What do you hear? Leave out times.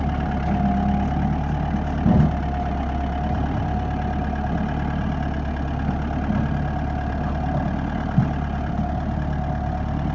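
Tractor engine running steadily, with a constant low hum and a steady high whine, as the front-end loader pushes through brush.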